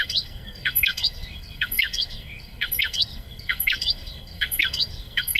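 Bird-like chirping: a quick group of high downward-sweeping whistles, repeated evenly about once a second.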